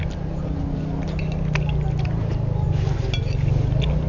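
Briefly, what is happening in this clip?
A motor vehicle passes by.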